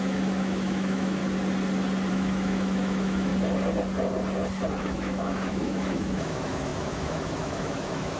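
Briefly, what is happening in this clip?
A stiff brush scrubbing, faint and fast.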